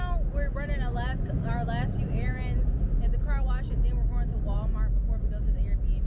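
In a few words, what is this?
car wash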